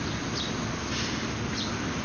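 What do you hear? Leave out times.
A steady high-pitched drone of insects, with scattered short chirps and faint distant voices.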